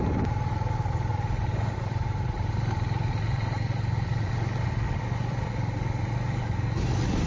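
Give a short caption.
Motorcycle engine running steadily on the move, with road and wind noise.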